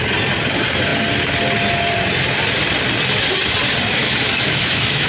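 Pickup truck engines running steadily with a low rumble, under a general street hubbub.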